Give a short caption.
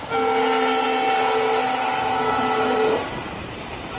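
Train horn blowing in about eight separate blasts, mostly getting longer as they go, the last two deeper in pitch.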